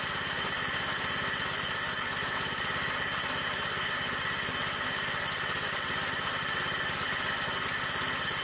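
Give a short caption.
The small single-cylinder gasoline engine of a Woodland Mills HM122 portable bandsaw mill, running steadily.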